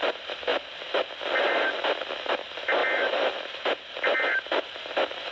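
Weather radio's speaker playing three short bursts of warbling two-tone EAS/SAME data, about a second and a half apart, over crackling radio static: the end-of-message code that closes a NOAA Weather Radio tornado warning.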